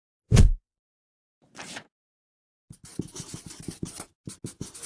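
A loud, short thump about half a second in and a brief swish near two seconds. Then a felt-tip marker scratches across paper in quick, separate strokes, writing words, for the last two seconds.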